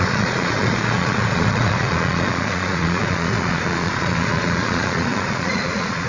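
Distant tractor engine running steadily as it pulls a round hay baler, heard as a low hum under an even hiss.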